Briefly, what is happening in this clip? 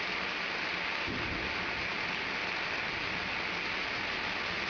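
Heavy thunderstorm rain pouring down, a loud steady hiss.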